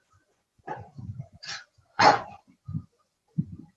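A dog barking, with one loud bark a little over two seconds in and fainter, shorter sounds around it.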